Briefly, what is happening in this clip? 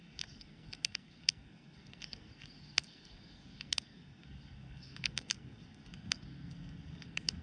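Chipmunk cracking and chewing seeds close by: a run of sharp little clicks throughout.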